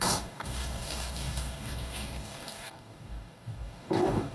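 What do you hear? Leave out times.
Metal spoon clanking and scraping against a metal wok as chicken feet are stirred: irregular knocks, several in quick runs.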